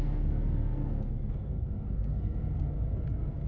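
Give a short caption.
Volvo B12R coach's rear-mounted six-cylinder diesel engine running steadily while the bus drives along, heard from inside the passenger cabin as a low drone.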